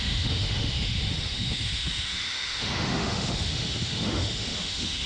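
Wind buffeting the microphone during a fast zipline ride, over the steady high whir of the trolley's pulleys running along the steel cable.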